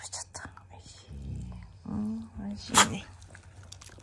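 Black Shiba Inu's breathing and mouth noises, with a short low grunt about two seconds in and a sharp snort about three seconds in, the loudest sound.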